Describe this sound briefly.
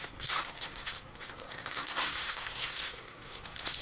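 Foil trading-card packs being crinkled and torn open by hand: an irregular run of crackling and tearing with sharp rustles, under a faint steady hum.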